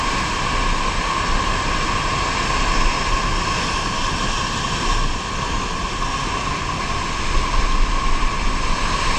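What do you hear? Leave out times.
A motor running steadily, with wind gusting on the microphone.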